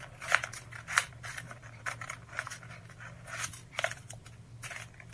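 Colored paper being folded and creased by hand: faint, irregular rustles and crinkles, a handful of short strokes a second or so apart.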